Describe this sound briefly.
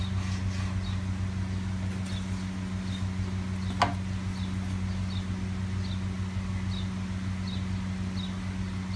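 A few knocks and clunks as a circular saw blade and a wooden sharpening jig are handled and set in place.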